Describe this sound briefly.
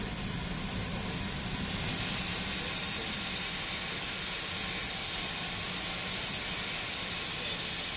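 Steady hiss of escaping steam from LMS Royal Scot class locomotive 46100 'Royal Scot' as it pulls slowly away, steam blowing from around its cylinders and wheels.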